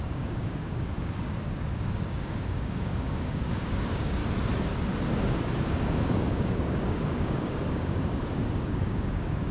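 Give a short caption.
Ocean surf breaking under stormy, rainy weather.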